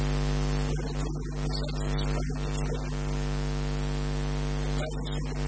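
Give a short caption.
Steady electrical mains hum with a ladder of buzzy overtones and a hiss over it, noise picked up in the recording chain.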